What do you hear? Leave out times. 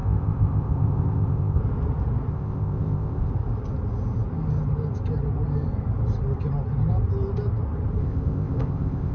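Cabin noise of a 2022 Infiniti QX50 cruising at freeway speed: a steady low rumble of tyres, road and its turbocharged four-cylinder engine, heard from inside the car.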